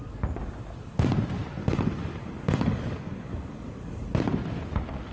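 Aerial firework shells bursting overhead: about six sharp bangs at irregular intervals, the loudest about half a second in, each trailing off in a short echo.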